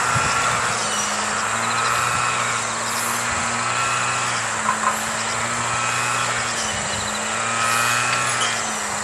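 Diesel railcar's engine humming steadily in the distance as it approaches slowly, with insects chirping in trilled bursts every second or two. Two soft knocks about halfway through.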